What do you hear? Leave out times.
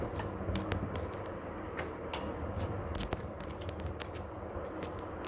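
Dough being rolled out with a wooden rolling pin on a metal rolling board, with bangles on the wrists clinking and jingling in quick bright bursts as the pin goes back and forth.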